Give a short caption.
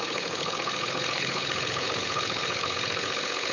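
Electric sewing machine running at speed, its needle and shuttle chattering rapidly as it stitches a seam through cloth.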